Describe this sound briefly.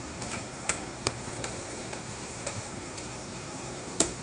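A Welsh Corgi puppy chewing and tugging on a string hanging from a wicker basket: a handful of faint, irregular clicks.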